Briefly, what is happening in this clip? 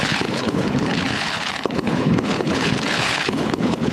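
Aerial fireworks display: a dense, continuous barrage of shell bursts, bangs and crackle with no pauses.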